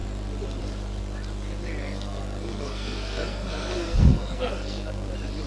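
Steady electrical hum from a public-address system in a pause between speech, with faint voices in the background. A single low thump comes about three-quarters of the way through.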